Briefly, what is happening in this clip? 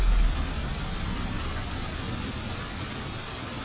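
Heavy rain pouring steadily.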